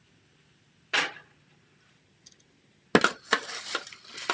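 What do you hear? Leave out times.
Scattered clicks, knocks and plastic clatter as the cutting plates, metal die and folding flaps of a manual cut-and-emboss machine are handled and set in place.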